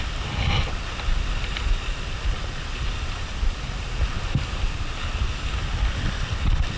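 Wind buffeting an action camera's microphone: a low, uneven rumble, with brief rustles about half a second and half a second in and a few sharp clicks near the end.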